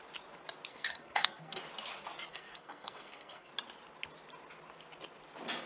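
Cutlery clinking and scraping against bowls and dishes at a meal table, in irregular small clicks that are thickest and loudest a second or two in.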